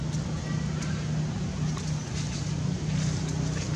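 Steady low drone of an engine running, like a vehicle idling, with a few faint short squeaks above it.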